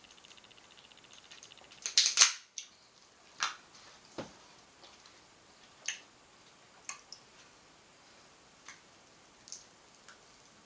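King crab leg shell cracked apart by hand: a loud burst of crackling snaps about one and a half seconds in, then scattered single sharp clicks and snaps as the shell is picked apart.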